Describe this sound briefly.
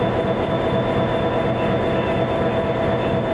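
EMD SD50 diesel locomotive running with its train, a steady mechanical whine over the rumble.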